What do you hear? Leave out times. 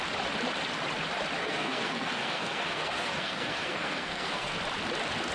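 Small mountain river flowing over a shallow rocky bed: a steady, even rush of running water.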